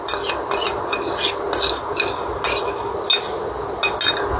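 A metal spoon clicking and clinking against a steel tiffin box: a run of light clicks, with sharper clinks a little over three seconds in and again around four seconds.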